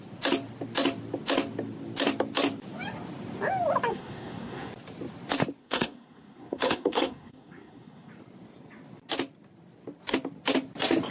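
Pneumatic brad nailer firing nails into pine boards: sharp, single shots that come in quick irregular runs, with pauses around four and a half and eight and a half seconds in.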